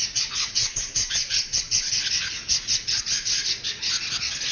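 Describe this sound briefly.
Budgerigar chicks calling.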